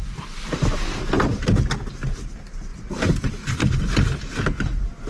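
Plastic interior trim pieces being handled, with scattered light clicks and rustling, and one loud sharp knock near the end.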